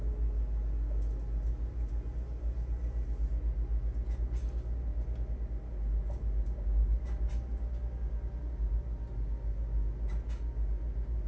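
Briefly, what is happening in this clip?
Electric train running along the track, heard from inside its front cab: a steady low rumble with scattered sharp clicks from the wheels and rails.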